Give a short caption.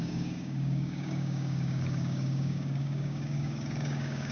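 Early M4 Sherman tank's air-cooled radial aircraft engine running as the tank drives.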